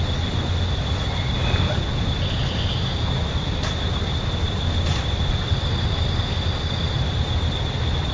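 An insect trilling in one steady high-pitched tone, over a low rumble, with a couple of faint clicks about three and a half and four and a half seconds in.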